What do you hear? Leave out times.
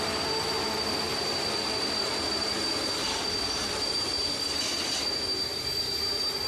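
Long freight train of covered and tank wagons rolling past close by.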